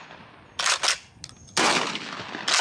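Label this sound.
shotgun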